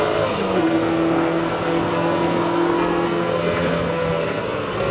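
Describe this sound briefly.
Ferrari V8 race-car engine heard from inside the cockpit at racing speed.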